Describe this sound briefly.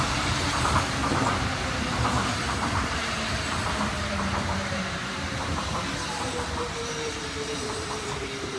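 Tokyo Monorail train running in alongside the platform: a low rumble with light clicks under a motor whine that falls slowly in pitch as the train slows.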